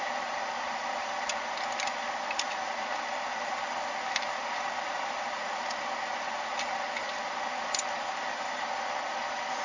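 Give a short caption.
A steady airy hiss runs throughout.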